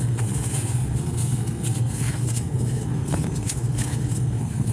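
2016-17 O-Pee-Chee hockey trading cards being handled and shuffled through by gloved hands: faint, scattered card slides and light taps over a steady low hum.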